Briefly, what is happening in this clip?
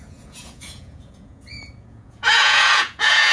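Parrot screeching.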